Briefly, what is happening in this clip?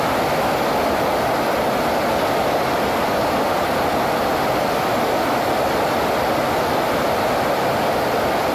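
Homemade jet engine running at high power on a thrust stand, producing about 27 kg of thrust: a loud, steady rush of exhaust.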